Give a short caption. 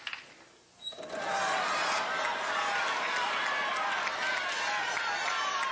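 Studio audience applause fading out.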